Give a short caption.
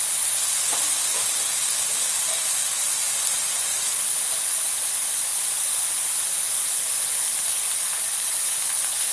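Chopped onions sautéing in oil in a nonstick grill pan, a steady sizzle, with a wooden spatula now and then knocking and scraping against the pan as they are stirred.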